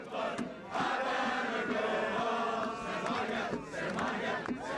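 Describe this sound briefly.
A crowd of rugby supporters cheering, shouting and chanting together in celebration, many voices overlapping, with a couple of brief lulls.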